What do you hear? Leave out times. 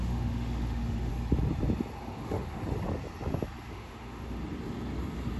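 An engine running steadily.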